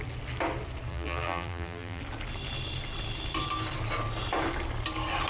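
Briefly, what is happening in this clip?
Steel spatula stirring and scraping through cooked greens and potato pieces in a metal pan, a handful of separate scrapes over a soft sizzle from the simmering dish.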